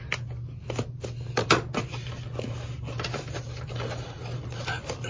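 A pen tip poking and scraping through a paper seal sticker on a cardboard box, then hands handling the cardboard: a string of irregular light clicks and taps.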